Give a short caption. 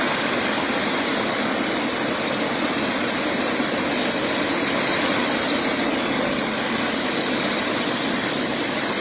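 Bell 407 helicopter running on the pad with its main rotor turning, a steady, even turbine-and-rotor sound that does not build or change, not yet lifting off.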